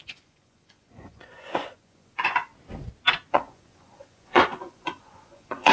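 Irregular sharp clicks and light knocks of hard plastic parts being handled and fitted together, as a rod holder is pressed onto the side of a hard plastic tackle box; the loudest clicks come in the second half.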